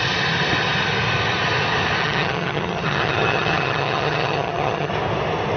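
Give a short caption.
Steam locomotive running with a train.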